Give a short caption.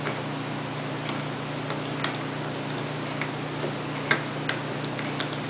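Light, irregular metallic clicks of a lock pick working the pin stacks of a Corbin small-format interchangeable core held under tension, about a dozen over the stretch.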